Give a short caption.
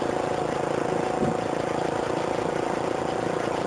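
A vehicle's engine running steadily while driving, with a constant hum over an even hiss.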